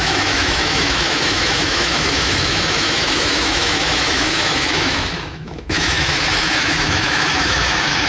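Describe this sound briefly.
Electric hand mixer running steadily at speed, its beaters whipping egg whites in a ceramic bowl.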